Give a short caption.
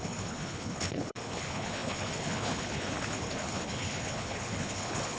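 Steady outdoor insect chirping in the background.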